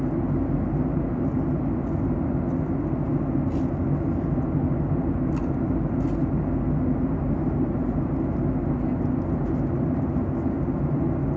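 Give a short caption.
Steady cabin drone inside a Boeing 737 MAX 8 during descent: engine and airflow noise, heaviest in the low range, with faint light clicks now and then.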